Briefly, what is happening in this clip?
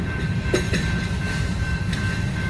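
Covered hopper cars of a freight train rolling past over a grade crossing: a steady low rumble of steel wheels on rail.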